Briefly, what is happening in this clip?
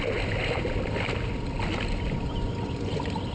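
Steady low rumble of water lapping against a boat's hull and light wind on the microphone.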